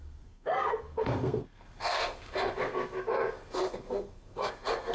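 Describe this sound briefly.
A woman panting and gasping in ragged, uneven breaths, with a few sharp knocks.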